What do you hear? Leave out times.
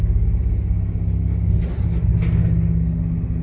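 Car of a 1979 ZREMB two-speed traction elevator setting off and travelling.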